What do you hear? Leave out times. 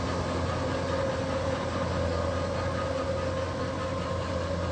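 Kubota DC-105X combine harvester's diesel engine and threshing machinery running steadily with a constant hum as the tracked machine works through deep mud.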